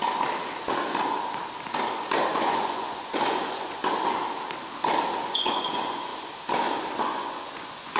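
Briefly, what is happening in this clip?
Tennis ball being hit back and forth in an indoor tennis hall.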